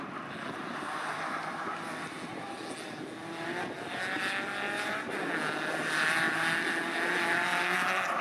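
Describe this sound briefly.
BMW cup race cars' engines revving hard and changing gear as the cars drive past, the pitch climbing and dropping.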